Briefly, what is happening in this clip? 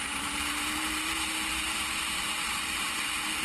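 Motorcycle riding at road speed: steady wind rush over the microphone, with the engine's note underneath rising and falling a few times with the throttle.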